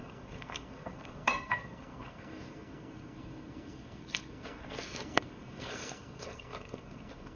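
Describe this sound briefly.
Eating sounds.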